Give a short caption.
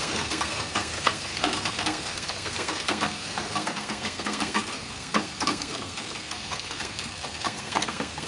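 Hail falling with heavy rain: a steady hiss peppered with many sharp clicks of hailstones striking the ground, leaves and nearby surfaces.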